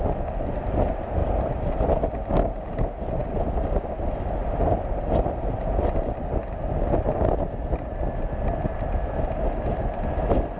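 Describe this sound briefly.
Steady rush of wind and road noise from riding on the deck of a flatbed tow truck at highway speed, buffeting the microphone.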